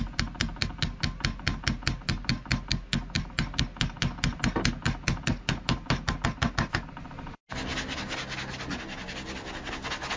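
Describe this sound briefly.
Sandpaper rubbed by hand over a wooden knife handle.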